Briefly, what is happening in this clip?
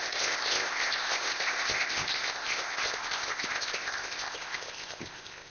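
A few faint knocks.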